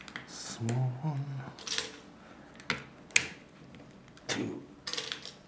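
Plastic Lego tiles clicking and rattling as they are pressed onto a Lego baseplate, with irregular sharp clicks spread through.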